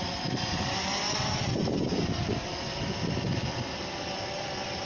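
Blade 350QX quadcopter's four brushless motors and propellers whining steadily as it lifts off and climbs, the pitch rising about a second in. Gusty low rumbling comes and goes in the first few seconds.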